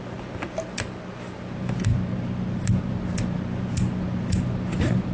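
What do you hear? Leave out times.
Rotary range selector switch of an AVO 8 analogue multimeter being turned position by position, each step clunking into its detent. A string of sharp clicks.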